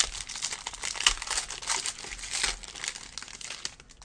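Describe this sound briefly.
Plastic and foil wrapping on a sealed trading-card box and pack being torn open and crinkled, in several bursts with small knocks of cardboard being handled.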